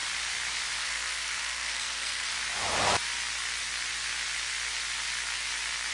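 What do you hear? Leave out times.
Steady analog TV static hiss.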